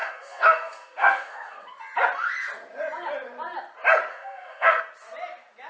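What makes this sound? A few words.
dog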